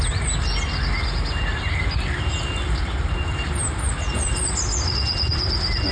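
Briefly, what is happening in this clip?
A lorry's reversing alarm beeping.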